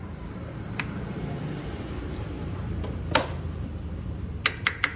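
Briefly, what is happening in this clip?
Steel hand tools clicking and clinking on a motorcycle's exposed clutch assembly.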